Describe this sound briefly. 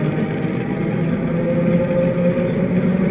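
N gauge model trains running: a steady hum whose pitch drifts slowly as the locomotives change speed, with faint bird chirping over it.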